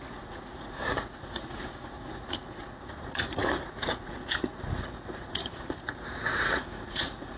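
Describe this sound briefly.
Close-up eating sounds from rice being eaten by hand: irregular wet clicks of chewing and lip smacking, with fingertips tapping and scraping on a wooden tray to pick up loose rice.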